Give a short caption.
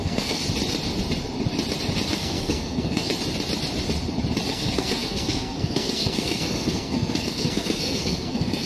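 A freight train of container flatcars passing close by, its wheels clacking over the rail joints in a steady rhythm.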